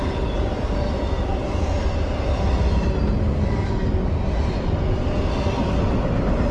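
Norfolk Southern intermodal freight train's well cars, loaded with trailers and double-stacked containers, rolling past at speed: a loud, steady rumble and clatter of steel wheels on rail.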